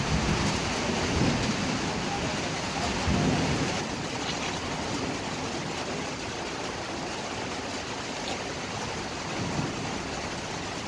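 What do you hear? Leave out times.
Steady rushing noise of a large pot of rosogollas cooking in sugar syrup over a burner.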